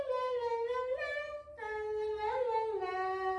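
A woman humming a slow wordless tune in two long phrases, the notes sliding from one pitch to the next, with a short break about halfway.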